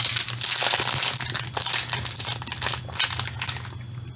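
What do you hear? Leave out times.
Plastic snack packaging crinkling as it is handled, in irregular bursts.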